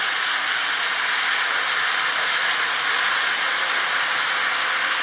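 Large RC model helicopter's engine running on the ground with a steady hiss and a high whine, its main rotor turning slowly and beginning to spin up for takeoff.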